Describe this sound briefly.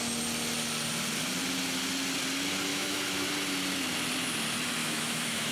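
Pro Stock pulling tractor's turbocharged diesel engine revving up as the pull starts and running flat out, its turbocharger whine climbing to a high, steady pitch.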